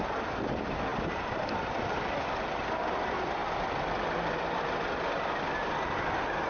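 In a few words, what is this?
van engine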